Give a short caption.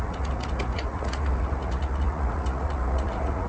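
Scattered light clicks and taps of small plastic model-kit parts being handled and fitted.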